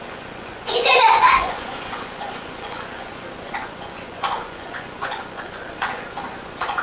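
Light, irregular knocks and taps from a toddler clambering inside a carpeted wooden cat tower, with one brief vocal squeal about a second in, the loudest sound.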